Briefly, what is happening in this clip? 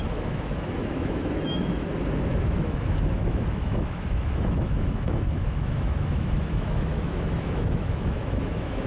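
Steady low rumble of wind and road noise on the GoPro of a moving Brompton folding bicycle, with city traffic around it.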